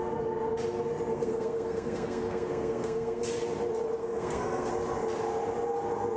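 A loud, steady mechanical hum with a fixed tone, broken by scattered sharp cracks of airsoft gunfire, the strongest about three and a half seconds in.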